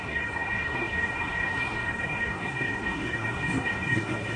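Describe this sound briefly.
Auckland Transport AM class electric multiple unit approaching and passing.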